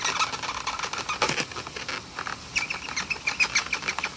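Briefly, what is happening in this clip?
Marker tip rubbing and squeaking on an inflated latex balloon as small circles are coloured in, a fast run of scratchy squeaks that wavers in pitch.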